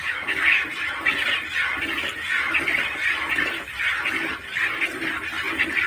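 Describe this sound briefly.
Hand milking a cow: streams of milk squirting from the teats into a plastic bucket of milk, a fast pulsing hiss with each squeeze.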